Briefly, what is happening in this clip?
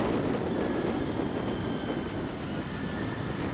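Royal Enfield Interceptor 650's parallel-twin engine running steadily on the move, with wind noise over it.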